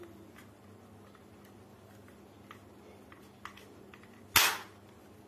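Glock 18 alloy spring airsoft pistol firing once with no BB: a single sharp snap and puff of air as the spring drives the piston forward, about three-quarters of the way in. A few light plastic clicks from the pistol being handled come before and after it.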